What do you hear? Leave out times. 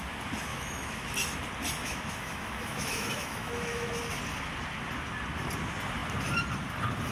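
An articulated electric tram rolling slowly past on its rails: a steady low rumble of wheels and running gear.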